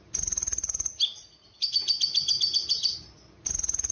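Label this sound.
sunbird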